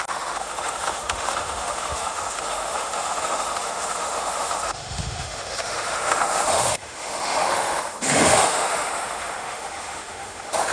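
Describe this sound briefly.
Plastic toy jeep wheels rolling along a rough concrete wall, pushed by hand: a steady gritty rolling rattle.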